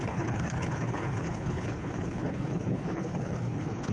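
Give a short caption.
Automatic car wash pouring soap and water over a car, heard from inside the cabin: a steady, rain-like rushing over a deep rumble, with faint patter throughout.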